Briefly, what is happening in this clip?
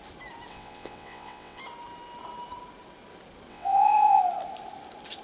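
A pair of tawny owls calling, male and female answering each other.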